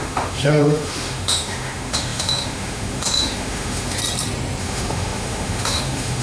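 White ceramic bowls knocking on a tiled counter, then whole spices such as cinnamon sticks and cloves dropped into a china bowl: a louder knock at the start, then scattered light clinks, several with a short ringing tone.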